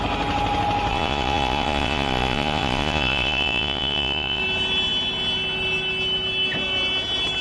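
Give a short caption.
Eicher 242 diesel tractor engine labouring under heavy load as it drags a loaded trolley through deep mud, hard enough that the front wheels lift.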